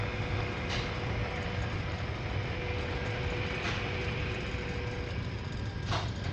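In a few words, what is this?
lathe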